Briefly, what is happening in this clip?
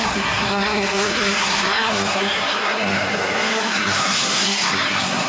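Several small motocross bikes racing past, their engines buzzing and revving up and down as the riders work the throttle.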